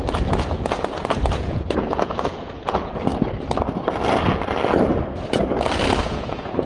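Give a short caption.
Fireworks going off without a break: a dense run of overlapping bangs and crackles, with aerial shells bursting in the sky.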